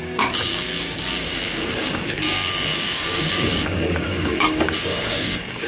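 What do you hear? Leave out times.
Coil tattoo machine buzzing in several runs, switched on and off repeatedly with short gaps between, and a couple of sharp clicks at the breaks.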